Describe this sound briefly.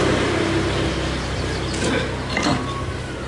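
Steel screwdriver clinking, tapping and scraping against the rusted metal end cover of an electric motor while it is pried loose: a string of sharp separate clinks.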